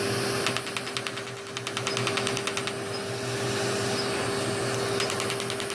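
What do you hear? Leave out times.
Er:YAG ablative laser firing on facial skin.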